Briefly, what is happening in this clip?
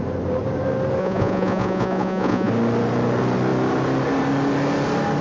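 Race car engine running hard, heard from inside the stripped, roll-caged cabin.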